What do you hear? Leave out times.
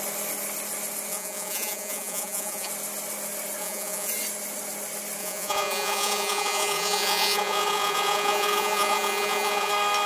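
Woodworking machinery running: a table saw's steady motor hum with frequent sharp knocks and clatter of boards being handled.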